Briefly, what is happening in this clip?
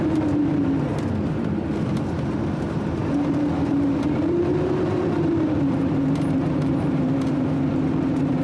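Fire truck's engine and drivetrain droning steadily inside the cab while driving, with faint rattles.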